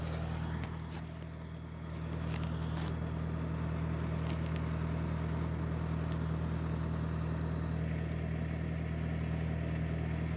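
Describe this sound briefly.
Bobcat skid-steer's engine running steadily with a low, even drone.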